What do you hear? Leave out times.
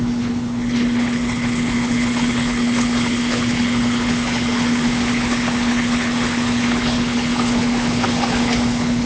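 HO-scale model trains running on the layout.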